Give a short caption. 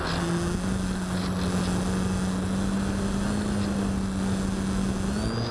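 Parkzone Sport Cub RC airplane's electric motor and propeller running steadily, heard from the onboard camera with wind rushing over the microphone.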